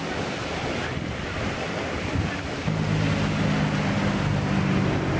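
Heavy rain pouring down in a sudden downpour: a loud, steady hiss of rain on the road. About three seconds in, the low, steady hum of a vehicle passing on the wet road joins it.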